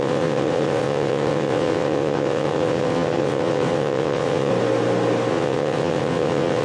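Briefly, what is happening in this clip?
JET jointer running with a steady motor hum.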